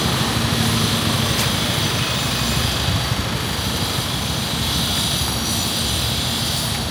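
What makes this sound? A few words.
vehicle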